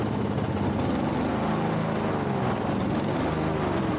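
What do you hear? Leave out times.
Airboat's engine and air propeller running steadily.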